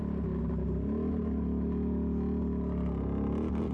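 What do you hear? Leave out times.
Can-Am Renegade XMR 1000's V-twin engine through an aftermarket megaphone exhaust, running under throttle with the revs rising and falling several times.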